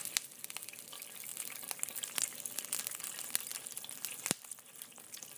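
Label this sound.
crackling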